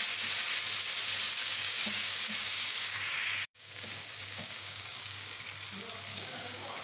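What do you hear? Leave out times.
Marinated chicken pieces sizzling steadily as they fry in hot oil in a non-stick frying pan, being partly fried before the stir-fry and stirred now and then with a wooden spatula.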